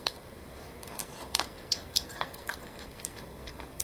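A person biting and chewing coconut grubs, the larvae of the palm weevil, with irregular soft wet clicks and crunches.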